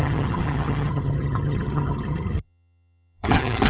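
Low, irregular rumble of water moving against an underwater action camera's housing, cut off dead after about two and a half seconds. After under a second of silence, a boat engine running steadily at idle.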